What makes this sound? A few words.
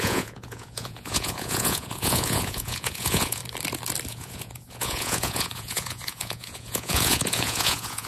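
plastic bag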